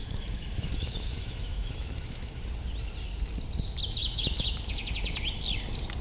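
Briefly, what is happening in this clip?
Campfire crackling, with a few sharp pops, over a low steady rumble.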